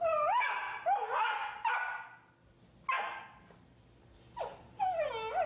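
Rhodesian Ridgeback puppy yipping and whining in several high, rising-and-falling bursts, with a sharper yip about two and a half seconds in: begging for another dog's rawhide.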